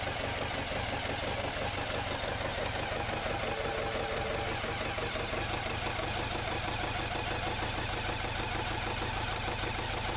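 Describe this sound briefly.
BMW K1100RS's liquid-cooled inline four-cylinder engine running steadily at a constant speed, with no revving, while its fuel injection is tuned.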